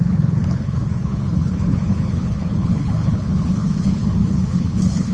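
A steady low rumble with no clear pitch, with a few faint high ticks near the end.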